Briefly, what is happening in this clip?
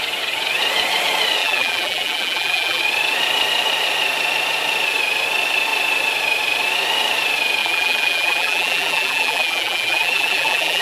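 Corded electric drill turning a 1-3/4-inch Lenox hole saw through the metal frame plate of a 6040 CNC router, with the WD-40 lubricated cut under steady load.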